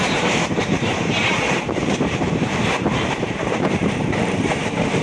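Passenger train running along the track, heard from on board: a steady rumble of wheels and carriage, with faint irregular clacks and wind buffeting the microphone.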